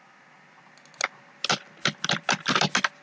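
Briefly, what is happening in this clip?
Computer keyboard typing and mouse clicks in short irregular bursts.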